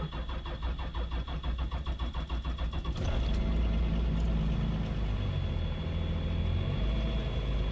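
1997 Dodge Ram's 5.9 L Cummins 12-valve inline-six diesel cranking on the starter in a steady rhythm for about three and a half seconds, then catching and settling into a steady idle. A cold start at about 28 degrees, on a block-heated engine.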